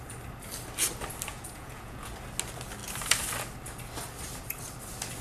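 Scattered rustles and light clicks of a paper sheet and small objects being handled on a desk, with a steady low hum underneath; the loudest rustle comes a little past two and a half seconds in.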